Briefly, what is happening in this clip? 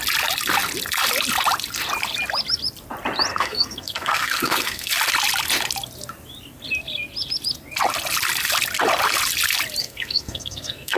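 River water splashing and trickling in irregular bursts as a person scoops it with his hands and washes his hands and feet.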